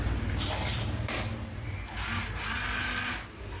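National cordless drill run briefly with no load, a steady whirr of about a second after a sharp click, as its motor is tried by the trigger.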